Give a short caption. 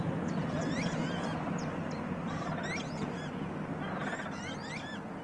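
Waterbirds calling on a pond.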